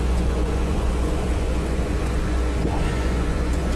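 Room tone: a steady hiss with a low electrical hum underneath and one faint tick about three seconds in.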